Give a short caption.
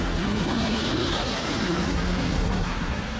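Street traffic on a wet road.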